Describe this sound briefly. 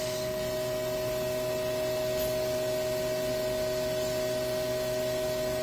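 Haas UMC 750 CNC machining center spindle running at a steady speed with a steady whine.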